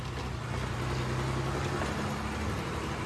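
Truck engine running steadily with a low, even hum.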